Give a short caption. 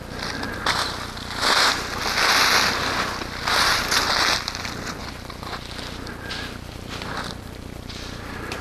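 Footsteps crunching on dry leaf litter and twigs, with brush and vines rustling against the walker, in irregular bursts.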